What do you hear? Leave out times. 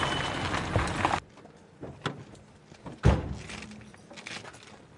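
Steady outdoor background noise with a low hum. It cuts off suddenly, and a few sharp thuds follow, typical of police car doors being opened and shut, with smaller clicks and knocks between them.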